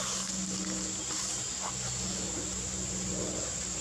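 Insects chirring steadily in one high, unbroken band over a low steady hum. A few faint clicks of a small metal pick tool being handled come about half a second and two seconds in.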